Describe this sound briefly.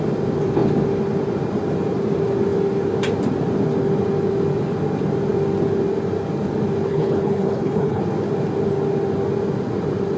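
Steady running noise inside the passenger car of a Pendolino electric train moving along the track, with a constant hum throughout.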